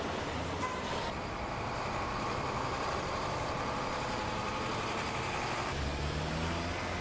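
City street traffic: cars and trucks passing with their engines running. About six seconds in, a deeper engine note comes in and rises slightly.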